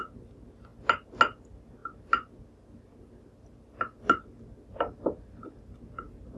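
A spatula stirring melted chocolate in a glass bowl: light, irregular clicks and taps of the spatula against the glass, a couple a second, with a short pause about two and a half seconds in.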